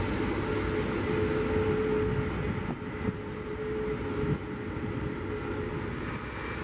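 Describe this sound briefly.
Jet engines of a taxiing Boeing 737 MAX 8 (CFM LEAP-1B turbofans) running at idle thrust: a steady rumble and hiss.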